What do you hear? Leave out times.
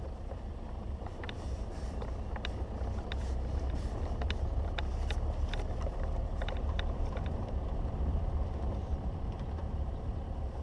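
Four-wheel-drive vehicle driving along a rough dirt track.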